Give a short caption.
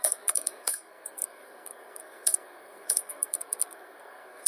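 Typing on a computer keyboard: quick bursts of key clicks broken by short pauses.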